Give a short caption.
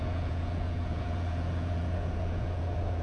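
Motorcycle riding at a steady speed: a steady low engine drone under wind rushing over the microphone.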